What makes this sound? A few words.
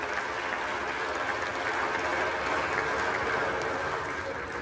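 applause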